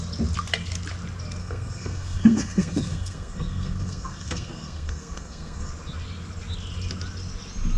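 Small water drips and splashes over a low steady hum, with faint bird chirps and a few light clicks. One sharp knock about two seconds in.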